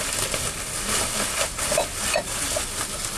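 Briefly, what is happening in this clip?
Bubble wrap and clear plastic wrapping crinkling and rustling as it is pulled off by hand. Sharp clicks come now and then.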